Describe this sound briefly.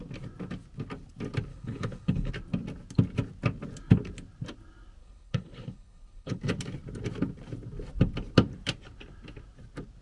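Irregular small clicks, taps and scrapes of a screwdriver working screws into a plastic fridge light fitting.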